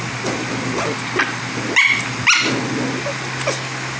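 Small dog giving two short, sharp yips about half a second apart, around two seconds in, with a few fainter yelps around them.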